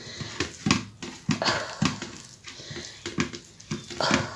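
Hand patting and rubbing wet masala paste onto a raw seer fish steak on a steel plate: a run of soft, squelchy pats, about two a second. A single sharp knock comes right at the start.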